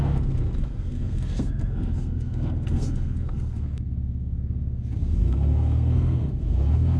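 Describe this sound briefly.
Dodge Dakota pickup heard from inside its cab: the engine runs and accelerates toward a jump ramp, its pitch rising and falling a few times.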